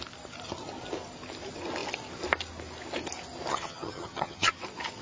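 A person chewing a mouthful of egg in a wet, spicy dressing: irregular soft wet mouth clicks and smacks.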